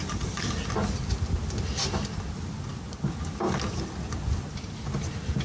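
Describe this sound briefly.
Light scattered clicks and knocks of a plastic fuel pump module, a Daewoo Matiz's, knocking against the fuel tank's opening as it is eased in and turned into place.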